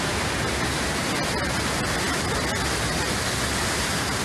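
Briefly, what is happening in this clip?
Steady rush of a large waterfall.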